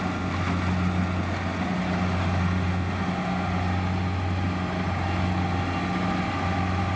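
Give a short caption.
Kubota DC-70 Plus rice combine harvester running steadily while cutting rice: a loud, even engine drone with a deep low hum and the clatter of the machinery over it.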